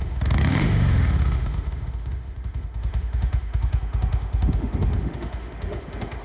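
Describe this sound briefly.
1997 Harley-Davidson Fat Boy's 1340 cc Evolution V-twin running on its stock mufflers.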